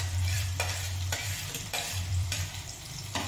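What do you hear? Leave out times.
Potato pieces frying in oil in a steel kadai, a steady sizzle, with scattered light clicks and taps as chopped tomato is tipped from a plate into a steel jar.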